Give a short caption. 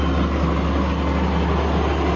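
Diesel engine of a Daewoo Solar 170W-3 wheeled excavator running steadily under load as it digs and dumps sand. Its note shifts as the arm works.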